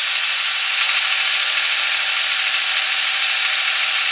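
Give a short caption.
Farm tractor diesel engine running steadily with a rattle.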